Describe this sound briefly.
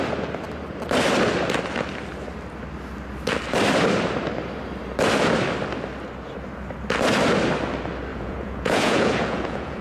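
25-shot firework barrage cake firing shot after shot: comet-tailed shells breaking into peonies with loud reports.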